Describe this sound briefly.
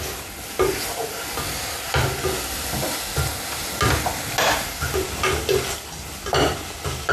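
Wooden spatula stirring a sticky grated-coconut and caramel filling in a non-stick pot. Soft scraping with scattered light knocks of the spatula against the pot.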